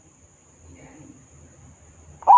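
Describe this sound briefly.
Zebra dove (perkutut) cooing.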